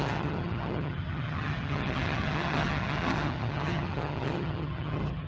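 Several Navy F/A-18 Hornet fighter jets taking off in formation, their jet engines at takeoff power. The sound is a loud, dense rumble with a ragged crackle running through it.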